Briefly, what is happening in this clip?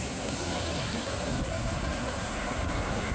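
Wind gusting over the microphone.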